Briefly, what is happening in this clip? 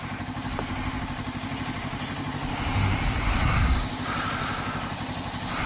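Kawasaki Ninja 400's parallel-twin engine idling steadily at a standstill.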